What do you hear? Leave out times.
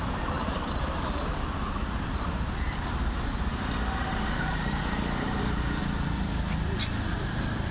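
Steady street traffic rumble with indistinct voices and a few light clicks.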